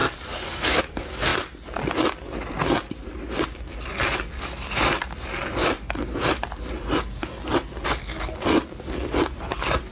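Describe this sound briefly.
A person biting into a slab of frozen ice and chewing it, picked up close by a lapel microphone.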